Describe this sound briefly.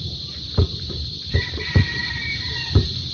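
Steady high chirring of insects, with about four separate dull thumps of a basketball hitting the hard ground.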